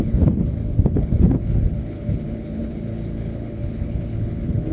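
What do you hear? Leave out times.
Outboard motor driving a small aluminium skiff, under a heavy steady rush of wind and water noise.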